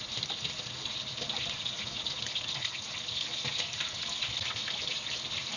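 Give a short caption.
Hot oil sizzling in a wok around frying eggplant pieces.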